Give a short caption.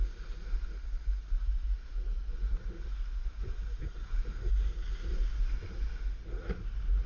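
Wind buffeting a skier's action-camera microphone while skiing downhill: a gusty low rumble. Skis hiss and scrape over soft, slushy snow.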